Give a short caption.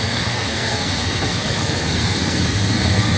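Steam locomotive Aberdeen & Rockfish No. 40 standing with steam hissing steadily, over a low, steady rumble.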